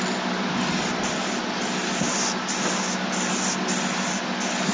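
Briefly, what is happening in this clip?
Aerosol spray-paint can hissing in repeated short bursts with brief breaks between them as the door panel is painted, over a steady low hum.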